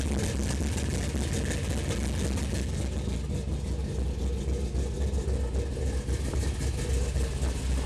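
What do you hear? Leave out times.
1968 Chevy C10 pickup's engine idling with a steady low exhaust rumble.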